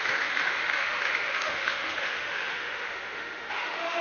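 Spectators applauding a won point, the clapping fading toward the end.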